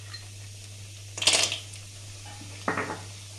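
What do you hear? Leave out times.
Bori (sun-dried lentil dumplings) being added to hot mustard oil in a kadai, with three short knocks and clinks against the pan.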